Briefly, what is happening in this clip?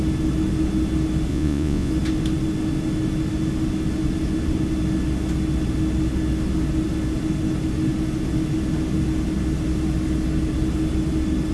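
Steady cabin drone of a jet airliner on the ground, heard from inside the cabin: an even engine and air-system rumble with a constant low hum.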